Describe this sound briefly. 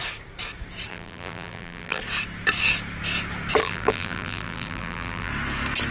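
Steel mason's trowel scraping and tapping against concrete blocks and cement mortar as mortar is packed into a column form: a run of short scrapes and sharp clicks.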